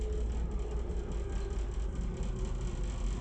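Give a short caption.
AnsaldoBreda driverless metro train running through a tunnel as it slows into a station: a steady low rumble of wheels on rail with thin traction-motor whines slowly falling in pitch.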